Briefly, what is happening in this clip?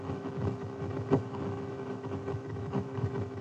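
AN/TPS-25 ground surveillance radar's loudspeaker giving its Doppler audio return from wind-moved tall grass and tree branches: faint, irregular crackling over a steady low hum.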